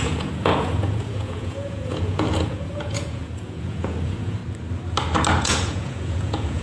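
Screwdriver working the small screws on the plastic back panel of a Bluetooth soundbar: a few light clicks and scrapes, with a cluster of them about four and a half seconds in.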